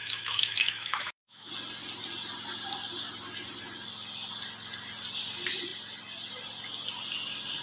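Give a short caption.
Bitter gourd pieces frying in hot oil in a wok.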